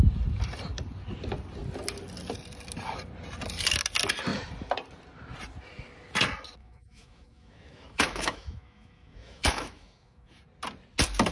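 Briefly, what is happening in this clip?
Claw hammer striking the wooden boards of an old playset.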